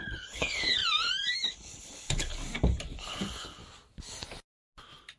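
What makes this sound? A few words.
door hinge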